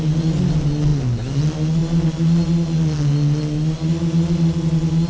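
FPV quadcopter's electric motors and propellers running, heard from its onboard camera: a loud, steady buzzing hum whose pitch dips briefly about a second in, then comes back up.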